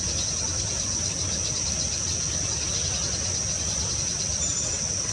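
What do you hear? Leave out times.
Insects chirring in one steady, unbroken high-pitched drone over a low background rumble.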